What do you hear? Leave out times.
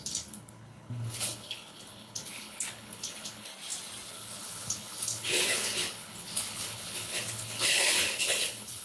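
Dried red chillies and coconut pieces frying in hot oil in a stainless steel kadai, while a steel ladle scrapes and clinks against the pan as they are stirred.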